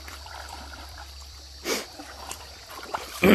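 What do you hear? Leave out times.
Shallow creek water trickling and sloshing as a man wades through it.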